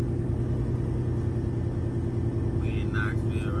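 Semi truck's diesel engine running steadily at a slow crawl, a low even drone heard from inside the cab.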